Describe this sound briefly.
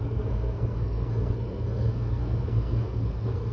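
A Tokyo Metro 08 series electric train with Mitsubishi IGBT-VVVF drive, heard from inside a passenger car while running at speed: a steady rumble of wheels on the rails that holds level throughout.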